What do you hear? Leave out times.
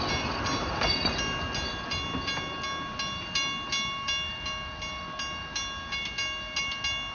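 Wooden carriages of a narrow-gauge steam train rolling past on a curve, the wheels squealing in several steady high tones over a quick, regular clicking from the rails.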